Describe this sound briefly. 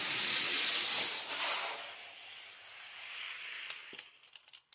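Two die-cast Hot Wheels cars released from the starting gate and rolling fast down a plastic track.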